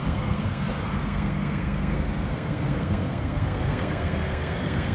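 Steady low engine rumble of motor traffic, with a broad hiss over it. It cuts off abruptly near the end.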